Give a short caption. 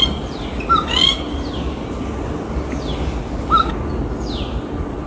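Rufous treepie calling.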